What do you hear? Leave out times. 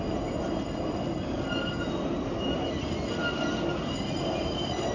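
Meitetsu 2230-series railcars rolling slowly around a curve behind a diesel locomotive, their steel wheels squealing in high ringing tones that come and go over a steady low rumble of the train.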